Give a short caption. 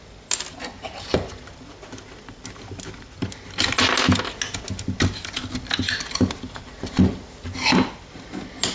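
Plastic housing parts of a DeWalt DCD796 cordless drill handled and set down on a wooden tabletop: irregular clicks, taps and knocks, with a few louder clatters.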